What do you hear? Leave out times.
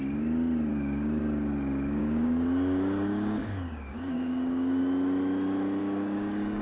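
Triumph Tiger 800 XCx's inline-three engine accelerating through the gears.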